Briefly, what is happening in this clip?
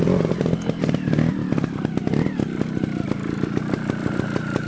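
Trials motorcycle engine running and being revved as the bike is ridden up a steep, rocky hillside section. The revs rise and fall with the throttle throughout.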